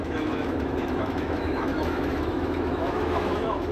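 Mercedes-Benz Citaro G articulated city bus standing at idle, its engine giving a steady low hum, with people talking faintly in the background.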